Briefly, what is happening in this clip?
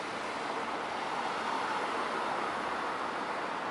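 Street traffic noise outdoors.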